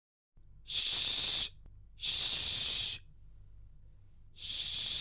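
A voice pronouncing the English 'sh' consonant /ʃ/ in isolation three times. Each is a drawn-out hiss lasting most of a second, the first starting about a second in.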